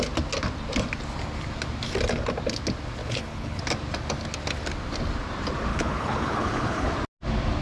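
Irregular clicks, knocks and rattles of hands and tools working on a car door, over a steady low hum.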